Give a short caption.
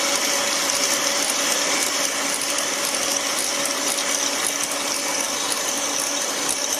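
Electric hand mixer running steadily on medium speed, its twin beaters whipping instant coffee, sugar and hot water in a glass bowl.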